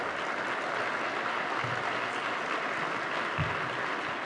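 Audience applauding steadily, fading a little near the end.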